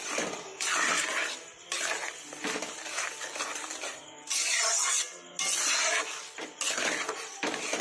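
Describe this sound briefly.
A metal spoon stirring and scraping around a metal kadai in irregular strokes, through bubbling, lightly sizzling jaggery syrup cooked with spices in mustard oil.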